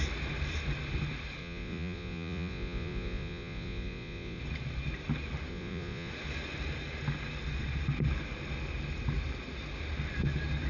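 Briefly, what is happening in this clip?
Wind rumbling on the microphone over surf washing on the beach, with a few sharp knocks.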